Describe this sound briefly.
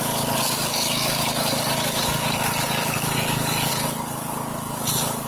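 Small engine-driven water pump running steadily, pulling water up through the suction hose and nozzle and gushing it out of the discharge hose.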